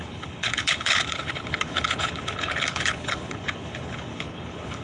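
Light hard-plastic clicks and rattles as the tail piece is handled and pushed onto the body of a transparent plastic toy T-rex: a run of quick clicks over the first three seconds, then a few scattered ones.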